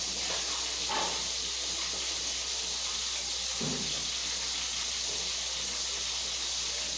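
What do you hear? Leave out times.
A steady hiss, even and unbroken, with a few faint clicks scattered through it.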